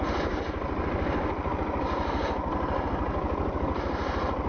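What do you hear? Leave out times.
Single-cylinder dual-sport motorcycle engine running steadily at low to moderate revs while the bike picks its way over a rough dirt track.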